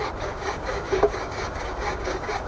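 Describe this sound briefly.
A home-made bow saw cutting through a log in continuous back-and-forth strokes.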